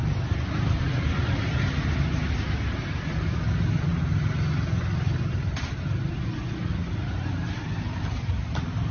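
Street traffic: motor scooters and cars passing, a steady low engine rumble, with a few sharp ticks in the second half.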